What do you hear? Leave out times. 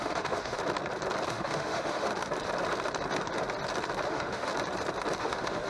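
Heavy rain and hail drumming on a car's roof and windscreen, heard from inside the car: a loud, dense, steady patter of many small hits.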